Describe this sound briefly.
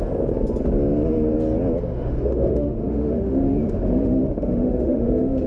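Single-cylinder two-stroke engine of a KTM 250 XC-W dirt bike revving up and down with the throttle while riding over a rocky trail, with scattered sharp clicks and clatter.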